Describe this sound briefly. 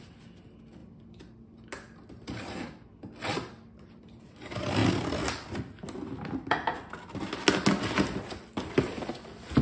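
Cardboard shipping box being opened by hand. First come scattered taps and scrapes on the cardboard.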